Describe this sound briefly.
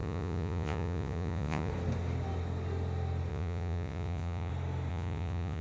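Bobcat S66 skid steer's 74 hp diesel engine running at a steady speed while the machine moves.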